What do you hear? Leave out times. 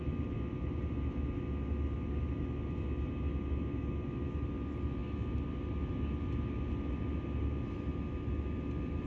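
Airliner cabin noise during the climb after takeoff: a steady roar of engines and rushing air, with a few steady whining tones over it.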